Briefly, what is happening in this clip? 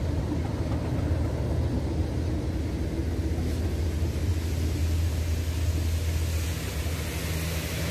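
A pair of Class 37 diesel locomotives, English Electric V12s, running under power with the Rail Head Treatment Train: a steady low engine note that grows louder as the leading loco approaches.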